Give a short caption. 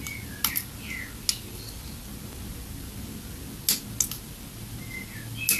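Sprue nippers for plastic snipping moulded detail off a plastic model kit's cockpit tub: a series of sharp clicks at irregular intervals.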